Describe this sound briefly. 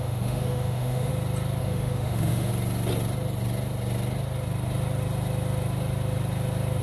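A small engine on an AgroTK QH12 mini excavator running steadily while the boom, arm and bucket are worked.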